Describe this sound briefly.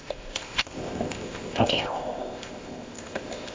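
Biting and chewing pig's tail, gnawing the meat off the bone: a dense run of wet, crackly mouth sounds.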